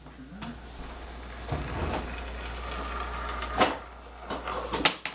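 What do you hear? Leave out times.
A few sharp knocks and clunks of things being handled or set down.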